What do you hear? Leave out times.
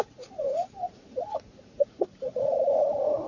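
Chickens vocalizing.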